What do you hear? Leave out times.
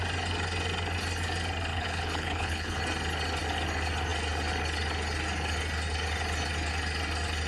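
DTH borewell drilling rig boring through rock with an 8-inch down-the-hole hammer bit: a rapid, continuous hammering rattle over the steady low drone of the rig's engine and air compressor.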